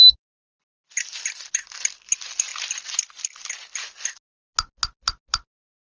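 A sharp knock at the start. Then a plastic stirrer scrapes and stirs loose eyeshadow powder in a small glass beaker, a gritty sound with small clicks. Near the end come four quick sharp taps, about four a second.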